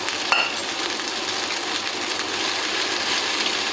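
Vermicelli and tuna sauce sizzling in a hot frying pan over a high flame, a steady frying hiss, with a short clink about half a second in.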